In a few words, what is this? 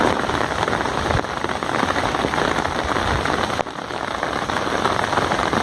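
rain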